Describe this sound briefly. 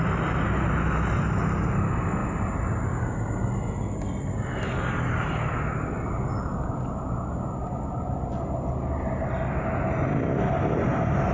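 Steady outdoor background rumble and hiss that slowly swells and fades, like nearby road traffic or wind on the microphone.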